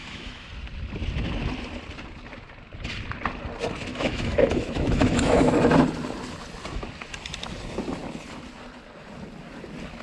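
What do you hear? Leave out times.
Wind buffeting the microphone of a camera riding on a mountain bike, over the rolling noise of knobby tyres on dry fallen bamboo leaves and dirt.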